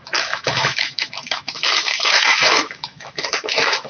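Wrapper of a 2019-20 Upper Deck Engrained hockey card pack being torn open and crinkled by hand: a run of crackling rustles, longest and loudest around the middle.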